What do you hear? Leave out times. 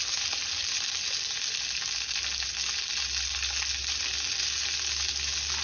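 Corn kernels frying in hot oil in a kadhai with curry leaves: a steady sizzling hiss with faint crackles.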